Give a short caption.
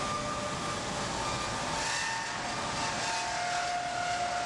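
Hyd-Mech S-25P horizontal band saw blade cutting through rectangular steel tubing under flowing coolant: a loud, steady metal-cutting noise with several high ringing squeals that come and go and shift in pitch.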